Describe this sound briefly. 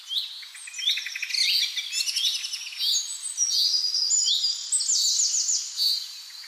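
Songbirds chirping and calling in quick, overlapping high phrases and trills.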